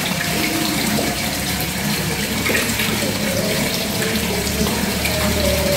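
Steady rushing noise, like water running.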